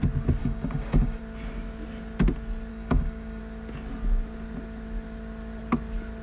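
Computer keyboard being typed on, a quick run of keystrokes followed by a few single clicks spread out over several seconds, over a steady electrical hum.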